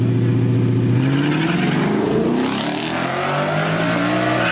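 Two muscle-car engines, a Chevrolet Camaro's and a Ford Mustang's, idling at the start line, then launching about a second in and revving up hard as the cars accelerate away down the strip.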